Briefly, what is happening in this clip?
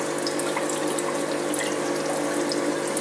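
Steady trickling and bubbling of aquarium water, with many small splashy ticks, over a low steady hum.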